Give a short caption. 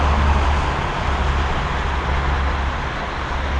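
Steady outdoor background rush of distant road traffic, with a low hum underneath.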